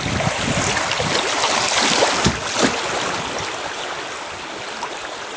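River water rushing and splashing around a kayak's hull as it rides through a shallow riffle. It is a steady hiss that swells a little, with a few sharper splashes near the middle, and then slowly fades.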